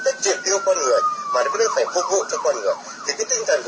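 Emergency-vehicle siren in the background: one long wail that falls slowly over the first two seconds, then switches to a quick yelp, rising and falling several times a second for about a second, with voices underneath.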